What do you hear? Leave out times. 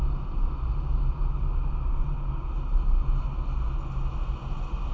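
Steady rumble of a car driving along a city avenue, engine and tyre noise heard from inside the cabin.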